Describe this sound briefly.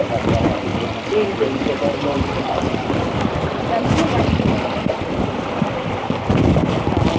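Shallow gorge stream running over rock, with footsteps on wet stone and faint distant voices.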